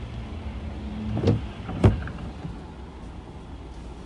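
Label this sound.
windscreen wiper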